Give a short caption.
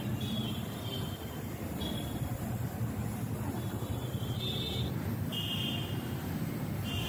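Gas welding torch burning with a steady rushing hiss while a filler rod is melted into the seam of a cut-open car shock absorber, sealing it after refilling. Several short high-pitched horn toots from traffic sound over it.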